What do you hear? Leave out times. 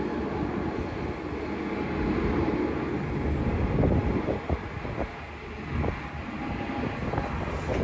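Boeing 777-300ER's GE90 turbofans running at high power.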